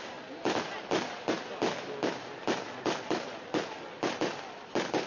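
Fireworks display: a rapid, uneven run of sharp bangs from bursting fireworks, about two to three a second, each followed by a short echo.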